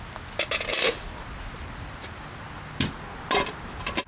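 Cooking pot and its lid clinking as they are handled: a quick cluster of sharp clinks about half a second to a second in, then two more single clinks about three and three and a half seconds in.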